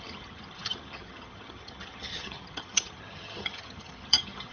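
Close-up mouth sounds of people eating instant noodles: soft slurping and chewing, broken by occasional sharp smacks and clicks.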